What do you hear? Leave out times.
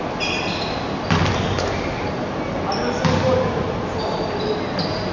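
A basketball bouncing a few separate times on a hardwood court, with sneakers squeaking and players' voices in a large hall.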